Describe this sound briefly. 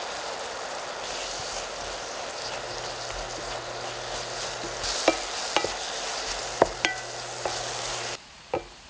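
Diced apples sizzling in butter, sugar and water as the compote cooks down in a pot, the liquid nearly boiled off.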